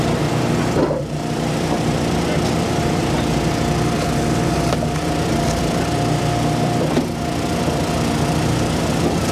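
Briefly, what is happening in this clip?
Small gas engine of an Eastonmade 12-22 wood splitter running steadily at a constant speed, with wood cracking now and then as logs are split on its six-way wedge.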